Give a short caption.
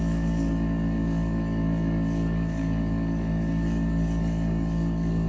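A boat motor running at a constant, even speed, a loud, steady drone that holds one pitch throughout.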